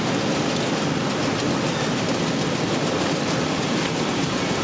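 Steady rush of a cabbage-washing line: water spraying over salted napa cabbages on a stainless mesh conveyor as the machine runs, with soft wet thuds of cabbages dropping off the end into a plastic crate.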